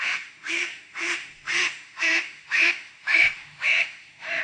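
Waterfowl calling: a steady series of short, evenly spaced calls, about two a second.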